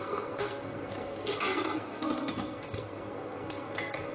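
Pressure cooker being closed: the metal lid clinks and scrapes as it is fitted into the pot, and the handles click as they are pressed together to lock, in several separate knocks. A steady hum runs underneath.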